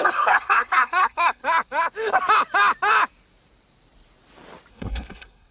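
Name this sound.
laughter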